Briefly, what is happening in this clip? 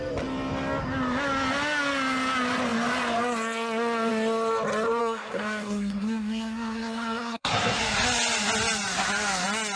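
Renault Clio R3 rally cars' naturally aspirated two-litre four-cylinder engines at high revs on a stage, climbing and dropping in pitch through gear changes and braking.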